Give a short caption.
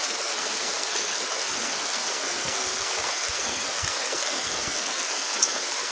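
Steady rushing of a small, fast-flowing ditch stream spilling over a little cascade.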